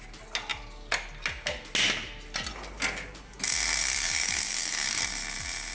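Several short, sharp clicks, then a MIG welder's arc crackling steadily for about two and a half seconds before cutting off. The weld is being laid onto a broken-off exhaust manifold bolt stub so it can be backed out of the cylinder head.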